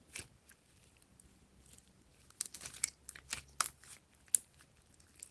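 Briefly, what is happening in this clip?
Close-up handling noises from slime-making.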